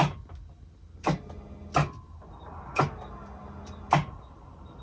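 A helicopter turbine engine being turned by its starter motor: a faint whine that rises steadily in pitch from about halfway through, with sharp clicks about once a second. The starter spinning the turbine is the sign that the starter problem on engine number one is fixed.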